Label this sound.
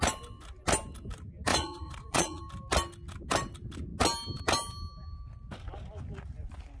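gunshot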